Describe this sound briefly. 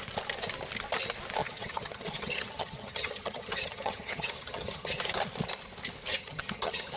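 Many footsteps of a group walking on a sandy path, an irregular patter of steps.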